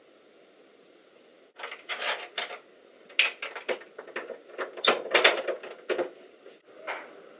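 A metal door security chain and its slide plate rattling and clinking in an uneven run of sharp clicks. It starts about two seconds in, is busiest around the middle, and stops near the end.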